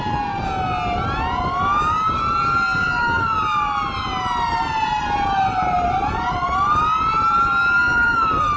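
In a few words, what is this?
police siren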